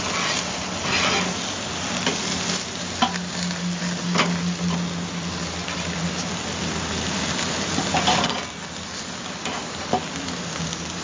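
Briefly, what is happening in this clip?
Burger patties sizzling on a charcoal Weber kettle grill over the open coals, with fat dripping onto the fire and flaring up. It is a steady sizzle with frequent crackles and pops.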